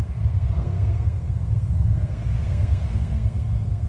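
Loud, deep, continuous rumbling from the Fall of Atlantis fountain show's sound system, a low-pitched effect that surges and churns without letting up.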